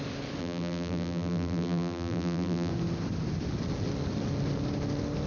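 A Westfield sports car's Ford Zetec four-cylinder engine pulling hard, its note climbing steadily, then breaking off briefly about three seconds in and coming back lower. Heavy wind and road noise rush over the open cockpit.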